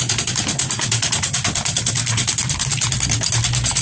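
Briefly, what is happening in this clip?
Wire balloon whisk beating eggs and sugar by hand in a ceramic bowl, its wires clicking against the bowl in a rapid, even rhythm. The mixture is being whisked until the sugar dissolves and the eggs turn pale and frothy.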